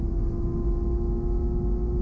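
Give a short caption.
Porsche engine heard from inside the car on track, pulling steadily with its note slowly rising.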